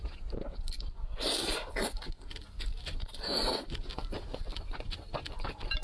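Close-miked eating of a soup-soaked fried dumpling: wet chewing and quick mouth clicks, with two longer, louder wet mouth sounds about one and a half and three and a half seconds in.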